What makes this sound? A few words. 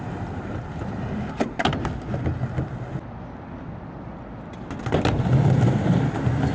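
skateboard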